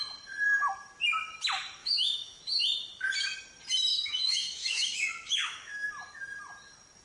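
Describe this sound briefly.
A samyong songbird singing: a fast, varied run of short chirps and falling whistles, in phrases broken by brief pauses.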